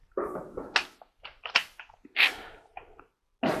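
A wooden hand-screw clamp being adjusted by hand: a few short creaks, clicks and rustles as its two threaded handles are turned.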